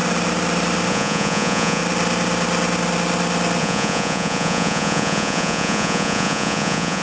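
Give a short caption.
Heavy diesel engine running steadily at idle.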